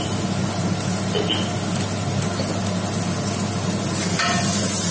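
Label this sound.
frying food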